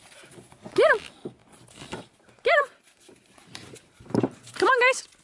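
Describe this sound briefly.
A dog's short yips and barks during play, each call rising and falling in pitch, with a run of longer, wavering calls late on.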